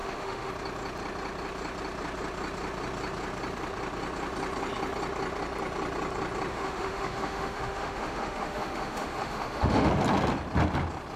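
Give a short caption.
Freightliner FL70 container truck's diesel engine idling steadily.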